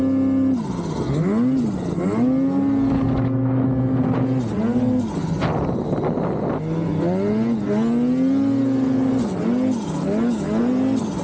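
Ski-Doo Summit Expert Turbo snowmobile's turbocharged two-stroke engine revving hard under load in deep snow. Its pitch rises, holds and drops back again and again, and there is a short rushing noise about five and a half seconds in.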